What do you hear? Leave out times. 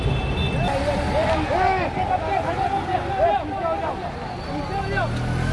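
Vehicle horns honking in short toots, one after another, over the rumble of engines in gridlocked street traffic, with a crowd's voices all around.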